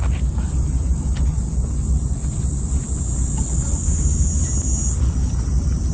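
Outdoor background noise: a steady low rumble with a steady high-pitched whine above it that drops slightly in pitch about four and a half seconds in, and a few light clicks at the very start.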